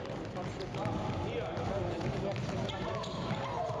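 Basketball game in a large sports hall: a ball bouncing on the court among several overlapping voices of players and onlookers calling out.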